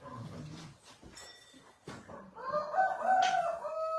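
A rooster crowing once, a long drawn-out crow that begins about two and a half seconds in and is still going at the end. Faint voices murmur before it.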